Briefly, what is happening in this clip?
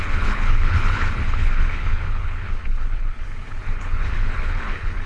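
Cannondale Super V900 mountain bike rolling fast downhill on a gravel fire road: wind buffeting the camera microphone, with the tyres crunching over the loose stones and the bike rattling.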